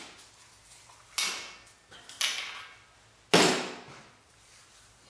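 Metal tools clanking against a steel crankshaft during dismantling: three sharp metallic clanks about a second apart, each with a short high ring, the third the loudest, with a few softer knocks between.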